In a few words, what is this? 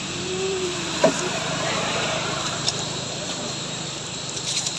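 dry leaves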